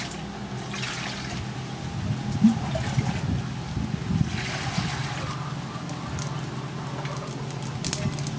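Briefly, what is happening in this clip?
Water splashing and trickling in an aluminium basin as a raw cow heart is rinsed by hand, with water poured over it from a cup several times.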